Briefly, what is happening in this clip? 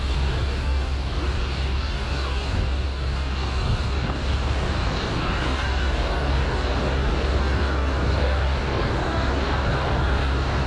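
Small river cruise boat's engine running with a steady low drone, mixed with wind noise on the microphone and water rushing past the hull as the boat moves.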